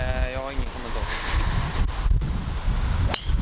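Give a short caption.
Wind buffeting the microphone throughout.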